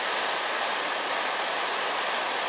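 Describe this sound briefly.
Steady beach ambience: an even rushing hiss of wind and surf.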